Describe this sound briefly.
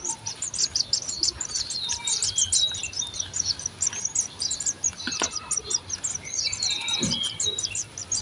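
A clutch of nestling birds chirping rapidly and without a break in high, thin cheeps.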